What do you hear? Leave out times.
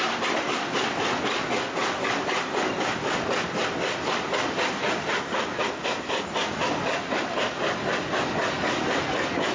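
Steam locomotive 3642, a NSW 36 class, working steadily at speed, heard from an open carriage window: rapid, even exhaust beats over the rumble of the carriages on the rails.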